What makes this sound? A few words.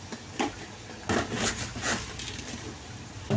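kitchen items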